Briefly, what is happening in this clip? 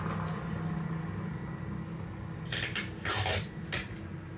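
Paper being handled at a table during paper-and-tape crafting: light scattered clicks and taps.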